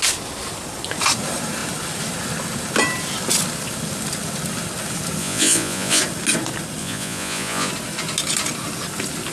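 Scattered clinks and knocks of metal camp cookware: a pot lid and a spoon against a cooking pot, with a few sharp ones close together about five and a half seconds in, over a steady faint hiss.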